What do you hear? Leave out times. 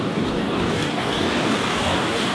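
Steady rushing noise of sea water and wind, with no distinct events.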